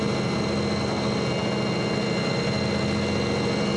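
Fishing boat's engine running steadily, with a steady high whine over it.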